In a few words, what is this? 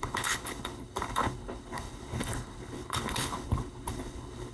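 LEGO bricks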